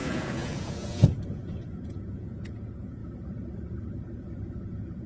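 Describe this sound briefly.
Outside noise heard from inside a stopped car.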